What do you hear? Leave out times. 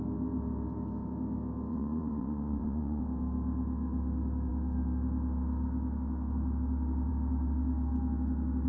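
Large Paiste planetary gong, the Mercury gong, played continuously with a soft mallet.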